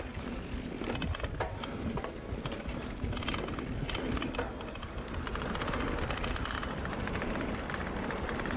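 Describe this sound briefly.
Mountain bike riding fast down dry dirt singletrack.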